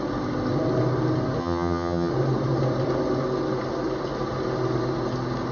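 Steady rain-and-thunderstorm ambience: an even hiss of rain over a low rumble that swells slightly about half a second in.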